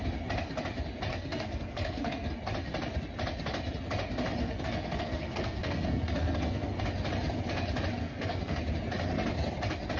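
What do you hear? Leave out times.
Express passenger train passing close at speed.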